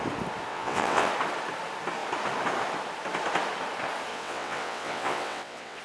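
Pesa Elf II electric multiple unit rolling past, a steady rush of running noise with repeated clacks of its wheels over rail joints. The train noise cuts off suddenly near the end, leaving a quieter open-air background.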